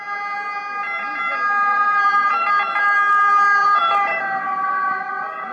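An ambulance siren sounding in steady held tones as the ambulance approaches along the street. It grows louder toward the middle and eases slightly near the end.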